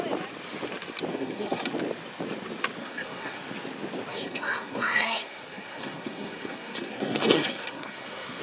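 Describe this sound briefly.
Wind on the microphone and shoreline ambience with indistinct voices.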